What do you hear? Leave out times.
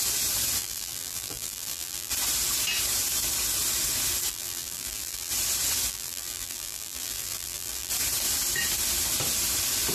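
Steady sizzle of pork chops frying in a stainless steel pan, with a few sharp metal clinks of a ladle against a stainless pot as green asparagus is lifted out of the boiling water.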